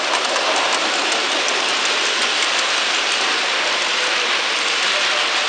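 Model train running past on the layout's track: a steady rushing rattle of small wheels over the rails, with fine ticks from the rail joints.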